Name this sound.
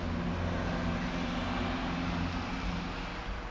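car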